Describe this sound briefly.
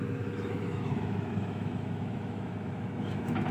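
Tata Hitachi crawler excavator's diesel engine running steadily.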